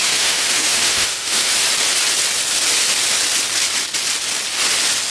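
Thin PrimaCare mylar survival blanket crinkling and rustling loudly as it is unfolded and shaken out, a dense, irregular crackle of foil sheet throughout.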